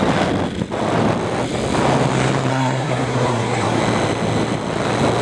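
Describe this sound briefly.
Wind rushing over the microphone of an RC airplane's onboard camera, with the low hum of its propeller motor underneath.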